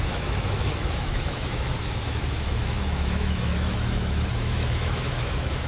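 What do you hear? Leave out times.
Steady heavy rain falling on a flooded road, with cars driving through the standing water and a low rumble of traffic underneath.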